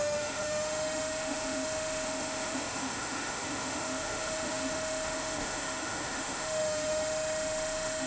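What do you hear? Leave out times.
A few soft handling knocks.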